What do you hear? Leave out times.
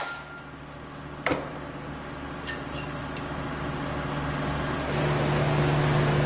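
A loud, steady hiss of compressed air.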